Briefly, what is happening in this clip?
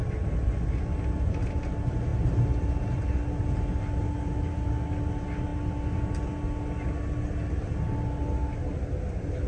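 Kanazawa Seaside Line driverless rubber-tyred guideway train running along its elevated track, heard from inside the car. A steady low rumble runs under a motor whine made of several tones.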